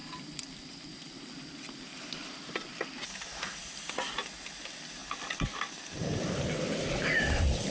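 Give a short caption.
Scattered light clinks of chopsticks and a metal mess tin.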